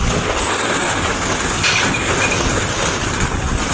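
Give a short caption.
Strong storm wind gusting and buffeting the phone's microphone.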